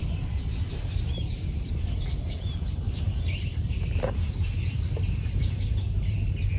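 Outdoor ambience: small birds chirping in short repeated calls with a steady high insect whine, over a steady low rumble.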